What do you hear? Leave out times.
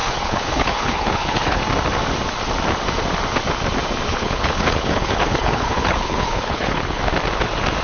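BMW K1200R Sport's inline-four engine running on the move, its pitch slowly rising and falling with the throttle, under heavy wind buffeting on the microphone.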